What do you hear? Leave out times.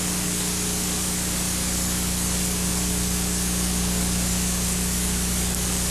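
Steady hiss with a low electrical hum and no other sound: the background noise of an old VHS tape recording.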